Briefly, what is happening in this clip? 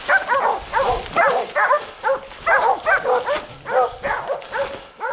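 Boar-hunting dogs baying.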